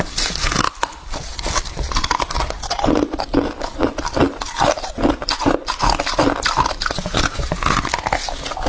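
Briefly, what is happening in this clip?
Close-miked biting and chewing of soft freezer frost: a dense, continuous run of quick, crackly crunches, with the soft frost chunks also crushed and pulled apart in gloved hands.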